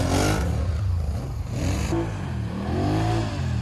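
ATV engine revving up and back down twice, once right at the start and again in the second half, over a steady low engine drone.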